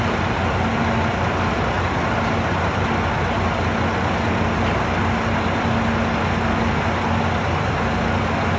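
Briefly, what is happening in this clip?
KiHa 183 series diesel multiple unit standing at the platform with its diesel engines idling, a steady low hum.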